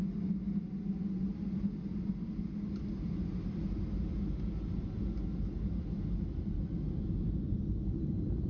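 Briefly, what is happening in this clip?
Cabin noise of a Boeing 757-200 on its takeoff roll: a loud, steady rumble of the engines and the wheels on the runway.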